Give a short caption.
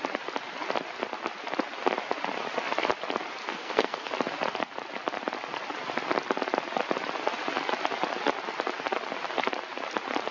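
Steady heavy rain falling, a dense hiss peppered with many sharp individual drop hits.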